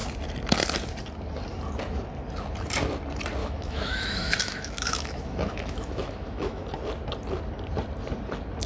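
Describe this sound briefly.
A person eating at close range.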